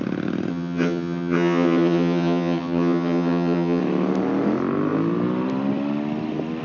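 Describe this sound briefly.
A Ford hyrail pickup truck running on rail wheels along the track.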